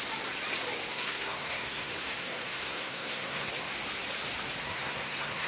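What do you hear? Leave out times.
Heavy rain falling steadily onto standing water and tree leaves, a continuous even hiss of drops splashing.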